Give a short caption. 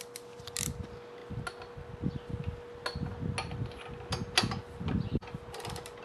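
Irregular mechanical clicks, creaks and low knocks from a milling machine spindle working a tap held in its collet, starting a thread in a bolt hole of an aluminium motorcycle cylinder. A steady hum runs underneath.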